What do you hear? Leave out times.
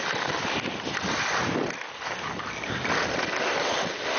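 Wind rushing over the microphone of a camera carried by a moving skier, mixed with the hiss and scrape of skis on packed snow, rising and falling in surges.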